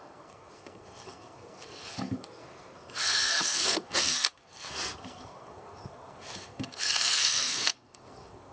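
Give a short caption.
Cordless drill with an eighth-inch bit pre-drilling holes through a plastic compost tumbler panel.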